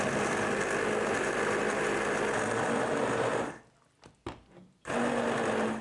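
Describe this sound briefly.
Electric blender puréeing a pot of simmering mirabelle plums and sugar for jam.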